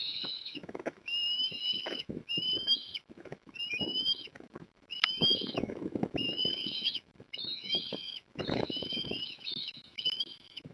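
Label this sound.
osprey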